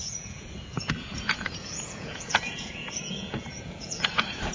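Night insects chirping in short high calls, cut through by several sharp knocks and clicks and close rustling, which the camper takes for monkeys moving all around the tent.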